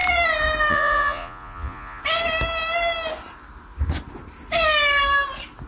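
Domestic cat meowing three times, each a long drawn-out meow of about a second, asking for a closed door into the cellar to be opened.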